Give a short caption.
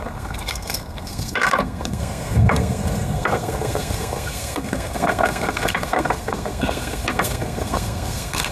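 Shellfish (whelks, clams and scallops) being set down one by one on a stainless steel tray: irregular clicks and clacks of shell on metal.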